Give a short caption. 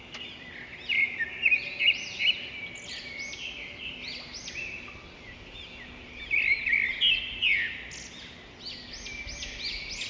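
Small birds chirping and twittering in bursts of quick, high notes, with quieter calls in between and a faint steady hum underneath.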